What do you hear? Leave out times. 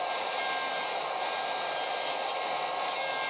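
Handheld router cutting a recess in a wooden bowl through a clear plastic template, guided by a bushing, to take a pewa inlay over a crack.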